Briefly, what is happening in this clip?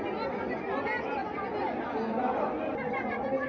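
A crowd of worshippers talking all at once: a steady hubbub of many overlapping voices.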